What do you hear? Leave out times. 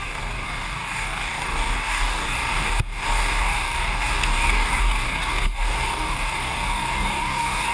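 Go-kart engine running at speed, its pitch slowly rising and falling as the kart speeds up and slows through the turns, with wind buffeting the onboard microphone. A few sharp knocks stand out.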